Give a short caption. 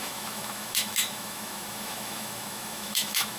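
AA batteries and a small plastic battery lantern being handled: batteries clicking into the compartment and plastic parts clicking and rattling in short clusters.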